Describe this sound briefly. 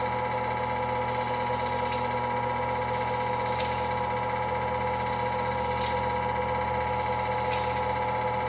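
8mm film projector running, a steady motor hum made of several even tones.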